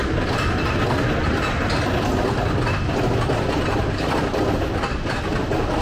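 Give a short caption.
Mine-train roller coaster train running along its steel track, a steady low rumble of wheels with constant clattering and clicking.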